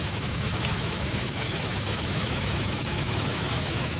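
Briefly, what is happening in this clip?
Steady rushing, hiss-like outdoor noise.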